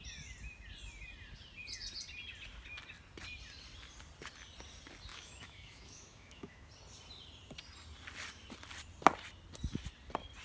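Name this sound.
bird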